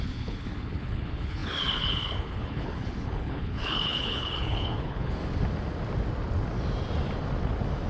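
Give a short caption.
Wind buffeting the microphone of a phone mounted on a moving bicycle: a steady low rush of air.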